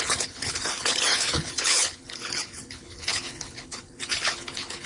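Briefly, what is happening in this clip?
Handling noise.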